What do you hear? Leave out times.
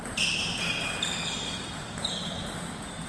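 Sneaker soles squeaking on a sports floor: several short, high squeaks.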